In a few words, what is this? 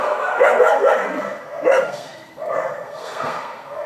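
dog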